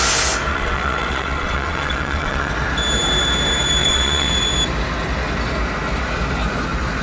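HO-scale model freight train rolling along the layout's track with a steady rumble. A thin, high-pitched squeal sounds for about two seconds midway.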